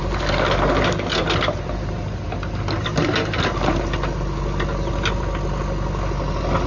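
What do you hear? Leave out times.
JCB 3DX backhoe loader's diesel engine running steadily under load while the backhoe bucket digs, with scattered knocks and scrapes of the bucket working stony ground.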